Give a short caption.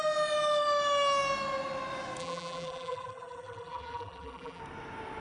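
Fire engine siren sounding over traffic and engine noise.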